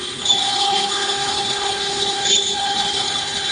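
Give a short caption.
The 9 kW spindle of an ATC CNC router running with a steady whine while cutting a wooden board.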